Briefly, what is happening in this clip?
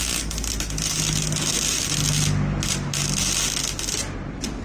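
MIG welding arc crackling on a steel frame patch, in short stop-start bursts as the welder lays stitch welds along the seam.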